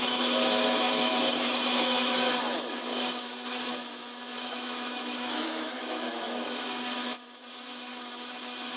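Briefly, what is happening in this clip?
Bench grinder running with a steady hum while a small steel piece is pressed against its grinding wheel, giving a hissing grind.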